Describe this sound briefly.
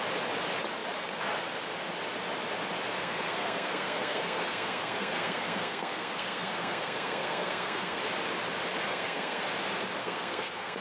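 A steady rush of running water, with a few faint taps of a kitchen knife slicing squid on a plastic cutting board.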